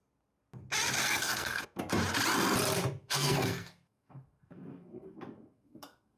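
Cordless power drill running in three short bursts, backing out the screws of a battery's sheet-metal cover, followed by quieter knocks and rustles as the cover is handled.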